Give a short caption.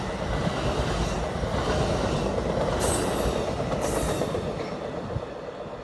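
Amtrak passenger train led by a GE P42DC and a Siemens ALC-42 Charger diesel locomotive passing at speed.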